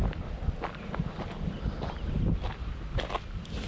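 Footsteps of a person walking on a gravel and dirt path, an uneven series of crunching steps.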